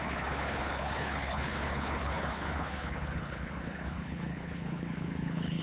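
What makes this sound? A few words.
truck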